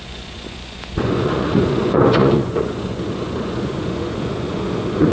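A wooden door being opened or shut: one sharp knock of the door or latch about two seconds in, followed by a few lighter clicks, over a low hiss.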